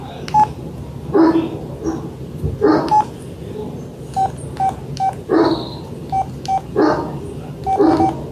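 Pantech Link feature phone's key tones: short single-pitch beeps as its navigation keys are pressed to step through the menus, mixed with the soft clicks of the key presses.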